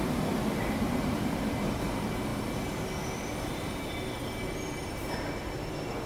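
Old metro train rolling along the station platform and slowing as it pulls in, its low rumble gradually fading, with faint high wheel squeals in the second half.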